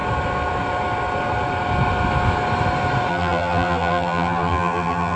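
Toy whale bubble machine running: its small fan motor gives a steady whine with a few constant high tones over a hiss of blown air.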